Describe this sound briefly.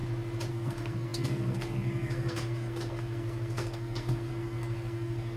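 Steady low hum with scattered clicks of a computer mouse and keyboard being worked.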